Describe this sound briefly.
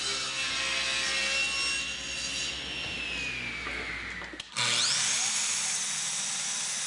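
Table saw ripping white oak boards: the blade runs with a high whine that drops in pitch as it is loaded by the cut.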